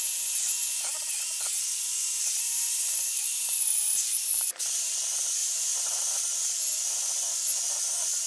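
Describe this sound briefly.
Electric drill spinning a wire brush against a rusty, painted vise body, scrubbing off rust and old paint: a steady high-pitched whine with a few brief breaks.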